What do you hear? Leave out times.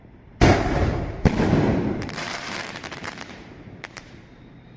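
NSV Fireworks 'Earth' 1.75-inch sky shot shell bursting overhead.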